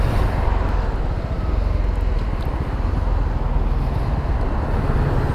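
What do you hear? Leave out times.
Honda CB125R's small single-cylinder engine running on the move, with wind rush over the helmet-mounted microphone.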